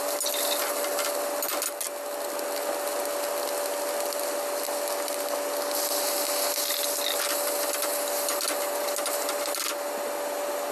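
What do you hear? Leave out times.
Zucchini and egg sizzling in a wok while a spatula scrapes and knocks against the pan in a stir-fry, with a steady hum underneath. The sizzle comes and goes in stretches.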